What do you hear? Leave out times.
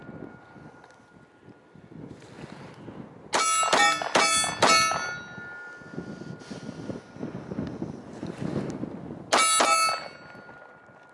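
Sig P6 (P225) 9mm pistol fired in quick strings.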